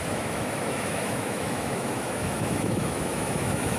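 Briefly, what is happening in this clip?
Sea surf breaking and washing up a sandy beach.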